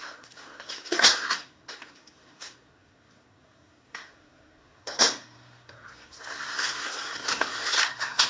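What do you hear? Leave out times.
Handling of a metal springform cake pan and its foil-covered base: scattered clicks and knocks mixed with crinkling foil.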